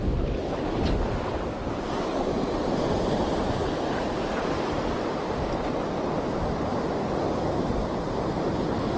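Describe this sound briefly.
Surf breaking and washing up a sandy beach, with wind buffeting the microphone.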